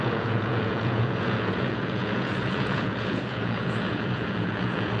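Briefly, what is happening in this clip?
Propeller engines of a formation of vintage light aircraft, de Havilland Moth biplanes among them, droning steadily overhead as a dense chord of engine notes.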